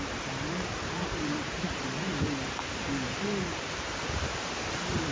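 A steady rushing hiss, with faint men's voices murmuring behind it and a single small click about three seconds in.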